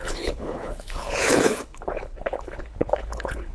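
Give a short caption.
Close-miked eating sounds: a person biting into and chewing roasted sheep meat, with wet mouth clicks and crunchy bites at an irregular pace.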